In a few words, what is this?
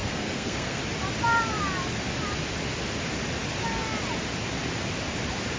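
animal call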